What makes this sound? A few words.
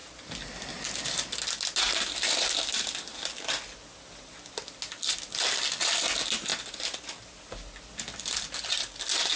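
card pack wrapper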